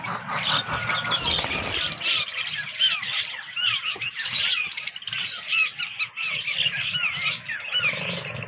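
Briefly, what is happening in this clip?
A cageful of peach-faced lovebirds chattering, a constant stream of high-pitched squeaks and chirps.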